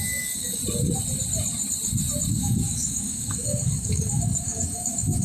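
Steady chorus of night insects, with a high, evenly pulsing chirp, over faint low rumbling and occasional knocks.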